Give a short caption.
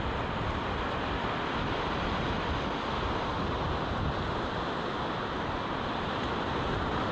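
Small waves breaking and washing up a sandy beach, with wind buffeting the microphone in a low rumble that rises and falls.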